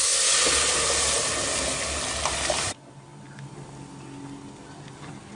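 Loud sizzle as boiled dal hits hot tempering oil (tadka) with mustard seeds and curry leaves, poured from a pressure cooker. It stops abruptly about three seconds in, leaving only a faint background.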